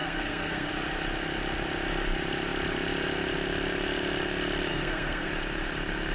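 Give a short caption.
Motorcycle engine running steadily while riding, its pitch drifting a little, under a constant rush of wind and road noise, as picked up by a GoPro Hero 3+'s internal microphone.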